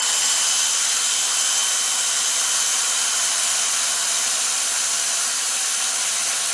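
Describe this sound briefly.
An electric sander running at a steady speed: an even whirring hum with a few constant high tones, never changing in level or pitch.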